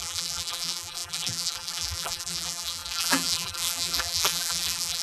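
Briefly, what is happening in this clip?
Garlic cloves sizzling in hot oil in a frying pan, a steady hiss.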